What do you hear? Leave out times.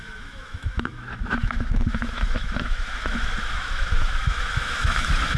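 Water rushing and a rider's body bumping along an enclosed tube waterslide, heard from a camera carried by the rider.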